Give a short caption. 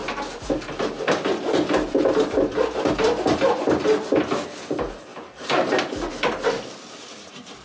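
A flexible dryer vent brush scraping and knocking inside a clothes dryer's lint trap slot: a quick run of scratchy rubs and small plastic clicks.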